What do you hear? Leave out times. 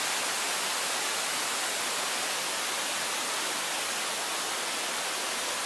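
Waterfall rushing down stepped rock ledges.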